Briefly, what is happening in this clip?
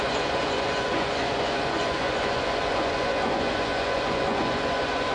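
Large all-terrain mobile crane's engine running steadily: an even mechanical noise with a faint steady whine. A few light clicks sound through it.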